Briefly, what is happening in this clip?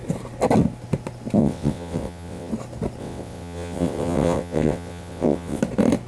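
Cardboard shipping box being opened by hand: irregular scraping, rubbing and rustling of cardboard.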